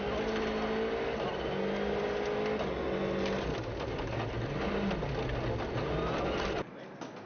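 Rally car engine running hard on a gravel stage, its pitch rising and falling with throttle and gear changes, over the crunch of gravel and stones clicking against the car. The sound stops abruptly near the end, giving way to a much quieter background.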